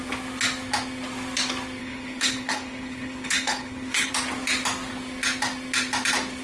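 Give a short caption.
Open Panasonic PV4250 VCR mechanism clicking and clunking irregularly as it tries to load and play a tape.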